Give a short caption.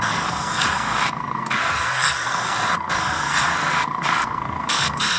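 Airbrush spraying paint with a steady hiss, cut off briefly again and again as the trigger is let off between passes.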